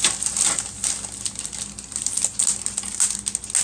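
Clear plastic bags holding plastic model-kit sprues crinkling and crackling as they are handled. The crackles are irregular and grow sharper and more frequent in the second half.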